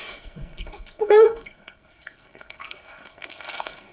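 Chewing a soft, sugar-coated fruit jelly candy, with faint scattered mouth clicks. A short voiced "boop" about a second in is the loudest sound.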